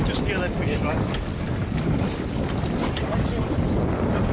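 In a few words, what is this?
wind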